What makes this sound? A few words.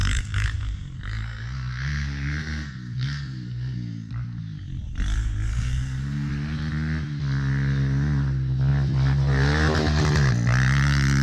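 dirt bike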